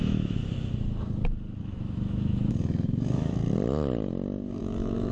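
Kawasaki D-Tracker 150 supermoto's single-cylinder four-stroke engine running under throttle, heard close up from the rider's helmet. There is a sharp click about one and a half seconds in, and the revs rise and fall quickly about four seconds in.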